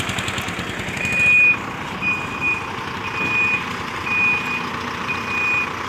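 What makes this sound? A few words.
reversing alarm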